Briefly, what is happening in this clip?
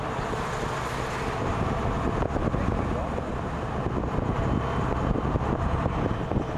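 Steady engine and road noise heard from inside a moving bus: a continuous low rumble with tyre and road hiss.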